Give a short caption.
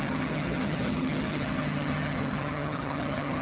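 Diesel engine of an International conventional semi-truck pulling a container trailer, running steadily as it approaches and drives past.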